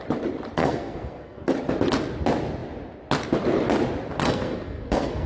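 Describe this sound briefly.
Fireworks and firecrackers going off in a dense, continuous string of sharp cracks and bangs.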